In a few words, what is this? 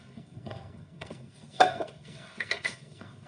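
running water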